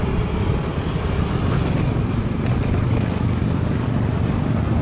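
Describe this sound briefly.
Honda Beat scooter's small single-cylinder engine running as it moves through traffic, with road and wind noise and other motorcycles, cars and a truck close by. The noise is steady.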